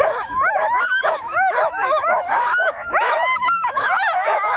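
A chorus of many sled dogs barking and yipping at once, short high calls overlapping without a break.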